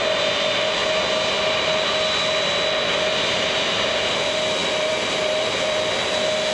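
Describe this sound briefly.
Lockheed C-5 Galaxy's four turbofan engines running at low taxi power: a steady jet whine with two held tones, one mid-pitched and one high, over a rushing hiss.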